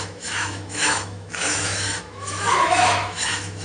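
Silicone spatula stirring dry granulated sugar around a nonstick pan, a gritty scraping rasp with each of several strokes. The sugar is still grainy, just starting to melt over a low flame for dry caramel.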